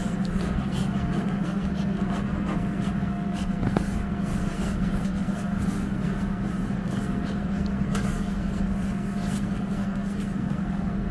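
Soft scattered clicks and scratches from a Great Pyrenees puppy mouthing a rope toy close to the microphone, over a steady low hum.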